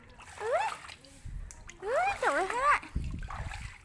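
A toddler's high-pitched wordless vocalizing, two rising-and-falling calls, with water splashing as the children play in water.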